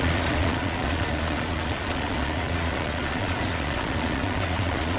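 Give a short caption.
Spicy tantan gyoza hot-pot broth simmering in an earthenware donabe pot: a steady patter of fine bubbling ticks, like light rain.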